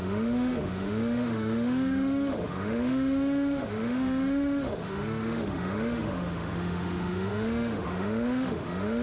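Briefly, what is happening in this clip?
Two-stroke mountain snowmobile engine running hard in deep powder.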